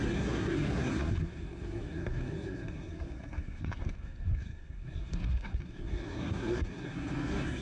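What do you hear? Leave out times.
Honda CRF230's air-cooled single-cylinder four-stroke engine revving up and falling off again and again as the bike is ridden hard over a motocross track, with brief knocks from the bumps. Heard from an on-board camera, with a rush of noise over the engine.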